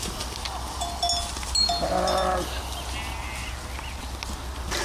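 A sheep bleats once, briefly, about two seconds in, over a steady low hum, with a few faint high chirps just before. Near the end, water trickling starts.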